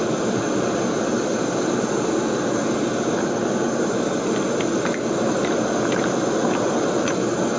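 Steady hissing rush of a lit gas torch flame, heating a Loctite-locked set screw to soften the thread-locker. A few faint metal clicks from the Allen key in the screw come partway through.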